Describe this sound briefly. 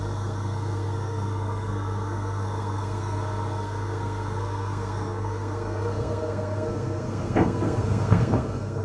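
Heat-pump tumble dryer running, its drum turning with a steady low rumble and occasional light knocks of laundry dropping inside.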